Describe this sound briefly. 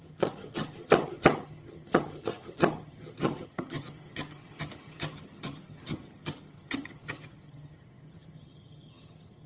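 Knife mincing horn chili peppers on a cutting board.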